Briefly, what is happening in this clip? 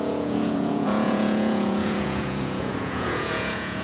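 Race car engines revving hard as several cars pass one after another. The engine pitch climbs, drops at each gear change and swells and fades as each car goes by.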